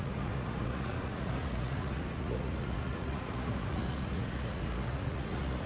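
Steady urban background noise of a busy city plaza: a low rumble with indistinct voices mixed in, holding an even level throughout.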